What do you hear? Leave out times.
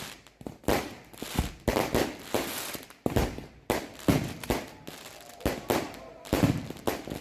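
Fireworks going off in rapid succession.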